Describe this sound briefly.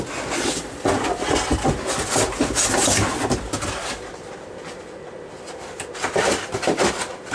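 Cardboard shipping box and moulded-pulp packing inserts being handled: irregular spells of rustling, scraping and light knocks as the inserts are pulled out of the open carton and stacked.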